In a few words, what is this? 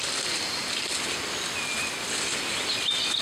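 bird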